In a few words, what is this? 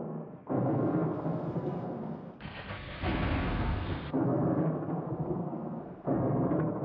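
thunderstorm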